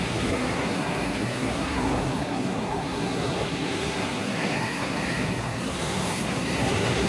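Sea surf washing onto a sandy beach, with wind on the microphone: a steady, even rush.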